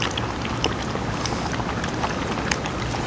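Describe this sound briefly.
Puppies eating and licking food, partly from a hand-held plastic tub: many small irregular clicking and smacking sounds over a steady background hiss.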